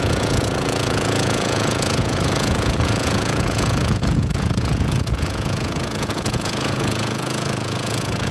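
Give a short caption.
Suzuki King Quad 700 ATV's single-cylinder engine and its front-mounted snowblower running together under load as the tracked ATV clears snow. The machine noise is loud and steady.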